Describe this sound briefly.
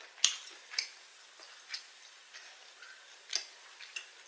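Close-miked eating sounds: a knife and fork clicking and scraping on a wooden board as steak is cut, with chewing.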